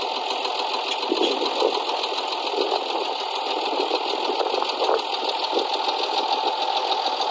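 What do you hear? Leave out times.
Hesston 1880DT tractor's diesel engine running steadily at low revs, with a fast, even clatter and a few brief louder stretches.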